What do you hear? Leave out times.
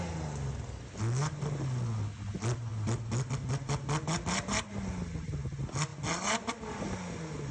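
Mercedes-Benz E350's naturally aspirated 3.5-litre V6 revved again and again, pitch climbing and falling, through an exhaust with the catalytic converters removed and the stock mufflers rebuilt inside for a louder note, with bursts of sharp crackle as the revs drop.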